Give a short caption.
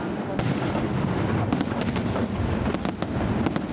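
Aerial fireworks in a professional display.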